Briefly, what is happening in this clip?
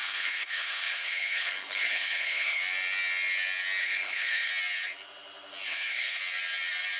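Mini wood lathe with a small 24 V DC motor running steadily with a hum, while a hand wood chisel cuts the spinning wooden workpiece with a scraping hiss. The cutting noise stops and starts several times as the chisel is lifted and set back on the wood.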